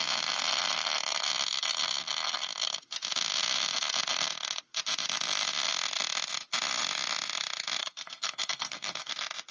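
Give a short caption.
Electric welder arc running while tacking and welding a steel lower control arm bracket onto a Dana 44 rear axle.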